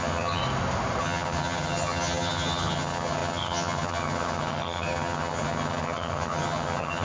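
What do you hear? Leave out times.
Woodland ambience with birds chirping.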